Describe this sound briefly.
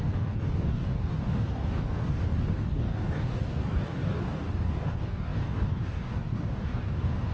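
Wind rushing over the microphone of a helmet-mounted DJI Osmo Action 4 on a moving bicycle: a steady, loud low rumble.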